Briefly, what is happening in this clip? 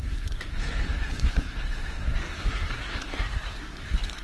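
Mountain bike riding over a rough dirt trail: tyres on dirt and gravel, with scattered knocks and rattles from the bike over rocks, and wind rumbling on the camera microphone.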